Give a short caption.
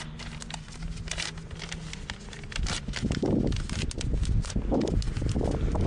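A sheet of notebook paper rustling and crinkling as it is creased and folded into a paper airplane.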